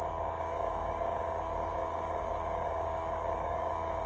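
Idling truck engine: a steady low rumble and hum, heard inside the cab.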